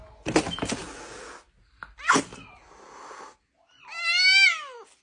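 Cat hissing and spitting in two sharp bursts, then a short yowl that falls in pitch near the end: an angry, defensive reaction to another cat at the window.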